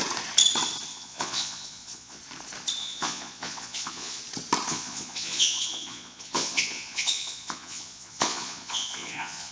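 Tennis rally on an indoor hard court: sharp knocks of racket strikes and ball bounces, with short high squeaks of shoes on the court surface about five times.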